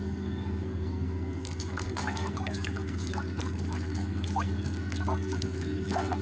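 Muddy water splashing and trickling in a plastic basin as a hand swishes a plastic toy through it, starting about one and a half seconds in. The splashing is a quick patter of small drips and sloshes.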